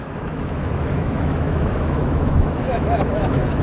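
Steady wind on the microphone over choppy sea water lapping against a kayak.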